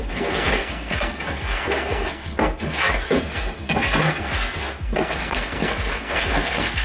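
Cardboard box flaps and packaging being opened and handled: rustling, scraping and irregular knocks, with one sharp knock about two and a half seconds in as the loudest.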